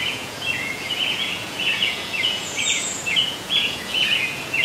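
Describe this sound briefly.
Small birds twittering outdoors in quick runs of chirps, with a few higher single calls now and then.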